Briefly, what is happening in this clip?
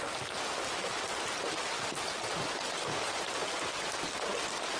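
Gentle rain falling steadily: an even hiss of rainfall with individual drops tapping at irregular moments.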